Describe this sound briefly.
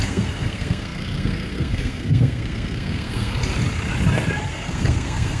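4x4 jeep engine running as it crawls through a flooded, rutted track, with a couple of sharp knocks from the vehicle jolting over the ruts.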